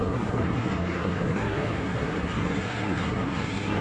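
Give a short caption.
Suzuki Raider 150 Fi single-cylinder motorcycle engine running steadily at standstill.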